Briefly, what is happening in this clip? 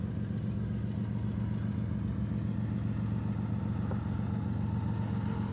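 Diesel engines of a Union Pacific freight train's locomotive consist, an EMD SD40-2 among them, working as the train starts out. It is a steady deep drone that grows slowly louder as the locomotives come closer.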